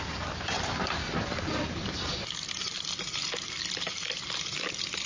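Noodles stirred in a boiling steel pot, with a utensil clicking against the metal over a low rumble. About two and a half seconds in this changes to a steady hiss of tap water running onto noodles in a plastic colander, with small clicks as chopsticks toss them.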